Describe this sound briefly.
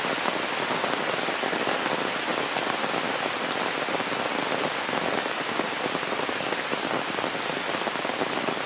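Heavy rain falling steadily, a dense, even hiss that holds at one level throughout.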